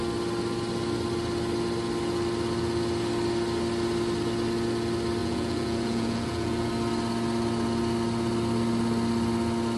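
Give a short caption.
Hydraulic iron baler's power unit running steadily: electric motors driving the hydraulic pumps with an even hum and several held tones.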